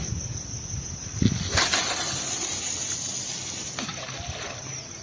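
Fishing line hissing off the reel during a cast: a sudden rush of hiss about two seconds in that fades away over the next two seconds.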